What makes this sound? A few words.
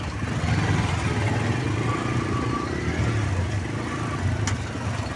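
motorcycle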